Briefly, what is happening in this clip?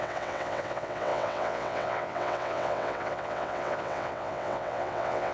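Mil Mi-17 helicopter's twin turboshaft engines and main rotor during a low pass close overhead: a steady, loud running noise.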